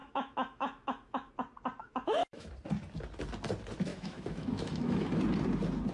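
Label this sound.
cat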